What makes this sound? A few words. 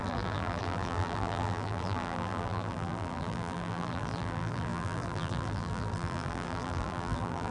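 outdoor ambience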